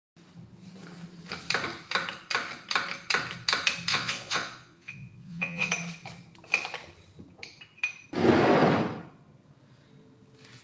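Light, quick metal-on-metal tapping with a ringing ping, about four or five taps a second for some three seconds, then a few scattered clinks, as commutator bars are fitted to a drill armature. About eight seconds in, a rushing hiss lasts about a second.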